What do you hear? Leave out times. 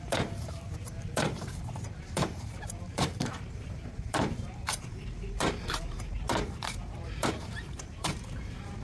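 Knife blade chopping into a young coconut's husk.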